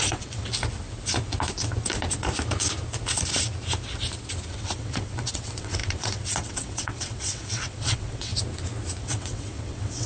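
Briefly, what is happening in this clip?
A strip of construction paper being handled and folded into a small square.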